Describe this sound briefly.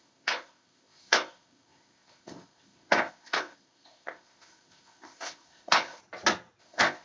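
Skateboard knocking and clacking against a wooden plank and the floor as tricks are tried on it: sharp, separate knocks at irregular intervals.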